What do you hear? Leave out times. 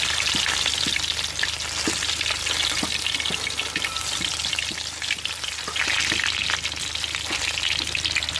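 Whole fish shallow-frying in hot oil in a large metal wok, a steady sizzle full of small crackles and pops, with a metal spatula scraping and tapping against the pan as the fish are worked.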